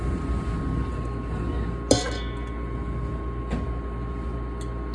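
Metal utensil clinking against a stainless steel bowl of fried potato cubes as they are scooped out: one sharp, ringing clink about two seconds in and a softer knock a little later.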